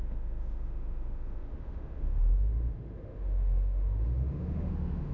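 Scania R410 truck's diesel engine heard from inside the cab, running with a low rumble that swells twice near the middle, then settling into a steadier, stronger engine note in the last couple of seconds as the truck gets under way on snow with the differential lock engaged.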